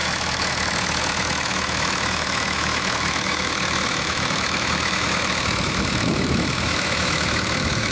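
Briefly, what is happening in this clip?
Massey Ferguson 65 tractor engine running steadily under load as it pulls a mounted plough through stubble.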